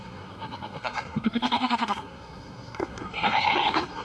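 A goat bleating twice at close range: a quavering bleat of about a second starting a second in, and a second, harsher bleat near the end.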